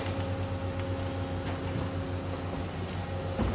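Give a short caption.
A heavy machine's engine running steadily at an even pitch, with scattered clicks and knocks over it.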